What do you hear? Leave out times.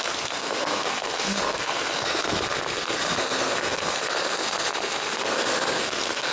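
Steady rain falling on a lake's surface and on the boat, with scattered light ticks.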